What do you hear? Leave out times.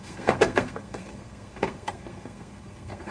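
Plastic pop clips and trim fasteners being pressed into a truck's plastic grille and radiator support cover, giving sharp plastic clicks.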